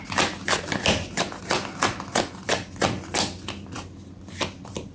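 A deck of tarot cards being shuffled by hand: a quick run of short card slaps, about three a second, thinning out near the end.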